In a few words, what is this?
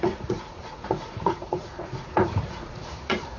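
stirring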